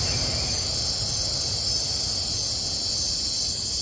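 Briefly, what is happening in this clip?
Steady high-pitched chorus of insects.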